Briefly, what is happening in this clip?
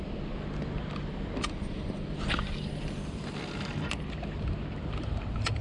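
Wind rumbling on the camera's microphone over the wash of the sea, with a handful of sharp clicks scattered through.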